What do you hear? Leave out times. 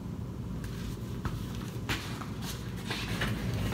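Hardcover picture book being handled and a page turned: a few soft taps and a short paper rustle, faint over a low steady hum.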